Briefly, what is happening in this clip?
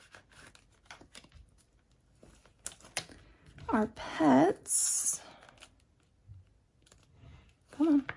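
Soft rustling of paper banknotes and crinkling of clear plastic zipper pouches as cash is handled and a pouch is pulled open.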